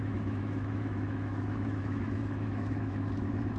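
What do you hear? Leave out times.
Small fishing boat's motor running with a steady, even hum.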